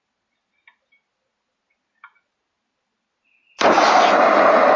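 A few faint clicks, then nearly four seconds in a propane burner lights with a sudden whoosh and keeps burning with a steady loud rushing hiss as gas flows from the newly opened tank to fire the forge.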